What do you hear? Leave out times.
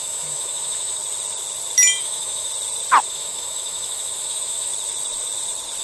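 Evening outdoor ambience of steady, high-pitched insect trilling.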